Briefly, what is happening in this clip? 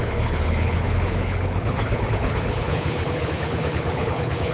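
Large band sawmill running.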